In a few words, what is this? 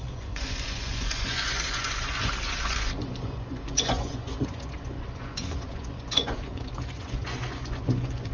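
spice shaker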